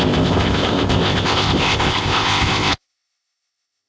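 Loud, steady rumbling road noise of electric skateboard wheels rolling on asphalt, mixed with wind on the microphone. It cuts off abruptly to dead silence about three seconds in.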